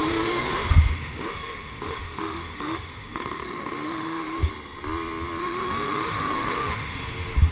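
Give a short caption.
1978 Husqvarna CR390's single-cylinder two-stroke engine ridden hard, revving up and falling back again and again through the gears. Low thumps come now and then.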